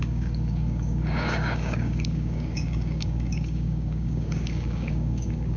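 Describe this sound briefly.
A cat eating from a ceramic bowl, with soft chewing and small scattered clicks and licks over a steady low hum.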